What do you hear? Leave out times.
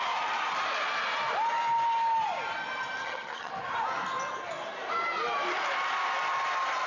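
A basketball dribbling and sneaker squeaks on a hardwood gym floor during live play, over the steady voices of a crowd in a large hall.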